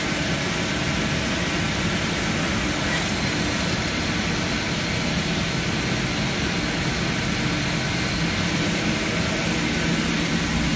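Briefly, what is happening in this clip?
CNC lathe fed by an automatic bar feeder, running while it turns brass bar stock: a steady machine drone with hiss.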